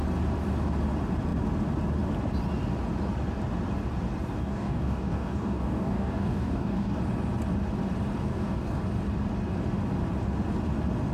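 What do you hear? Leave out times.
Steady road noise heard from inside a moving car: a low engine hum with tyre noise on asphalt at an even cruising speed.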